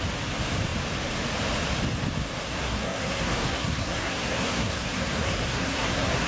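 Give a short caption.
Kama Merú waterfall in full rainy-season flow: a steady rush of heavy falling water.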